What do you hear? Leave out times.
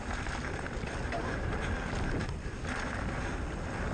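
Wind rumbling on a helmet camera's microphone as an electric mountain bike rolls along a dirt trail, with tyre noise and a few knocks and rattles from the bike.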